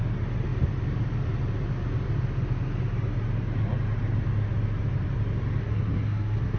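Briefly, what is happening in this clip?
Air-conditioning blower rushing loudly over the low idle of a 1997 Honda Accord's 1.8-litre four-cylinder engine, with the AC blowing cold.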